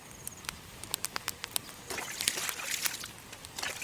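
Crabs frying in a wok over a wood fire: a steady sizzle, louder in the middle, with many irregular sharp pops and crackles.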